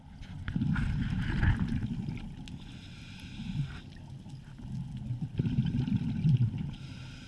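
Scuba diver's exhaled bubbles from the regulator, rumbling and gurgling in two bouts about five seconds apart, with a fainter hiss between them. The sound is muffled through the GoPro's underwater housing.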